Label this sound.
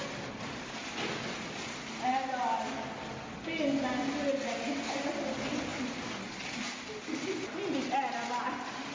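coins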